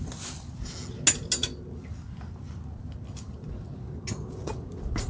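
Climbing a metal tree-stand ladder: boots and hands set off a scattered series of light metallic clinks and taps, the sharpest cluster about a second in.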